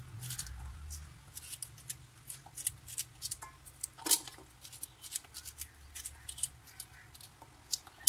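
Kitchen knife cutting fresh okra pods held in the hand over a steel bowl: a string of irregular clicks, the loudest about four seconds in and another near the end.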